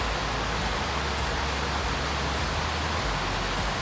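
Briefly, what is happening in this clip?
Dynjandi waterfall and its lower cascades rushing: a loud, steady hiss of falling and churning water.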